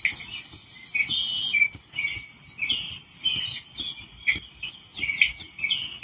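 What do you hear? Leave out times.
Birds chirping and singing in a bird video played through a TV's speakers: a dense, continuous run of short high chirps.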